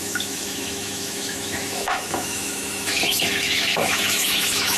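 Compressed air from a paintball HPA tank leaking out through a submerged 3D-printed plastic part, bubbling and fizzing in the water; the printed plastic itself lets the air through. A sharp click about two seconds in, and the fizzing grows louder about three seconds in.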